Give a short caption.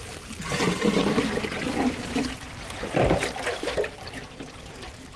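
Water running steadily.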